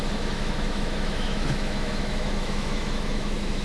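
Car engine idling, a low steady hum heard from inside the cabin of the parked car.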